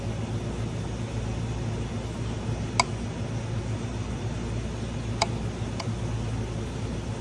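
Steady low machine hum, with three or four short light clinks about three, five and six seconds in.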